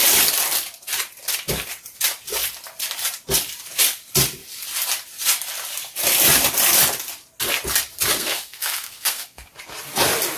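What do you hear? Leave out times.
Small plastic zip-lock bags of diamond painting drills crinkling and rustling as they are picked up and stacked by hand, in irregular bursts.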